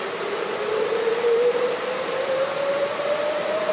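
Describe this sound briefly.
VAS industrial universal mixer running up in speed while mixing powders.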